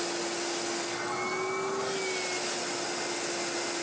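Vacuum cleaner running steadily with its hose nozzle being drawn through a cat's fur: an even rush of air over a steady motor hum. From about a second in, the hiss dulls and the motor note rises slightly for about a second, then settles back.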